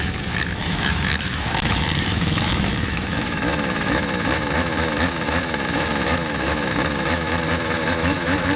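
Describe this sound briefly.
Race ATV engines revving hard, their pitch climbing and falling again and again through the gears on a dirt track. They are heard from a camera riding on one of the quads, with another quad running just ahead.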